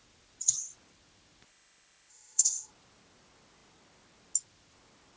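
Four faint computer mouse clicks, spaced one to two seconds apart, over near silence.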